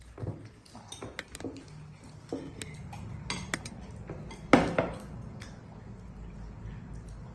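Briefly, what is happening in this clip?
Metal spoons scraping and clinking against bowls as children scoop up rice. The clinks are irregular.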